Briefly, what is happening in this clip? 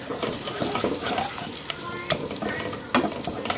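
Slotted wooden spatula stirring and scraping eggs through masala in a hot frying pan, with a light sizzle under many sharp knocks and scrapes against the pan.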